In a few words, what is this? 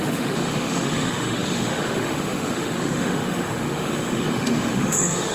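rumble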